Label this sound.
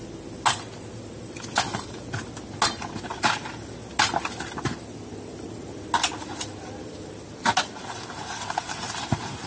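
plant stems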